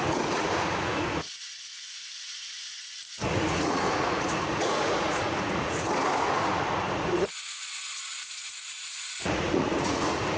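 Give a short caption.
Tennis rally on an indoor clay court, the racket-on-ball hits and footsteps lying under a loud, steady rushing noise that fills the whole stretch.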